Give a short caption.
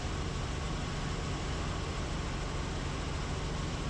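Helicopter in flight, its rotor and engine running steadily and loud.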